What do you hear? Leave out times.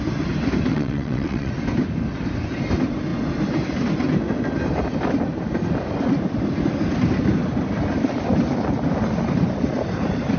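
Empty double-stack intermodal well cars of a freight train rolling past: a steady rumble of steel wheels on rail with scattered clacks.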